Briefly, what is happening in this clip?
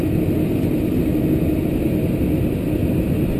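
Cabin noise inside a Boeing 747-400 taxiing, its General Electric CF6-80C2 engines at low taxi thrust.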